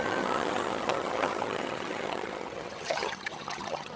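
Water rushing along the hull of a sailing yacht under way in a choppy sea: a steady wash of noise that slowly fades toward the end.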